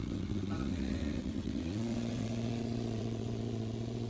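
Yamaha FZR 600's four-cylinder engine idling cold just after starting, heard through its aftermarket silencer. It runs a little unevenly at first, then about two seconds in rises slightly and settles into a steady fast idle.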